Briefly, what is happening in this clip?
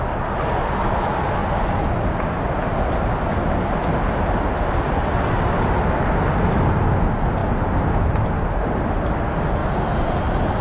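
Steady wind and road noise on the microphone of a moving bicycle.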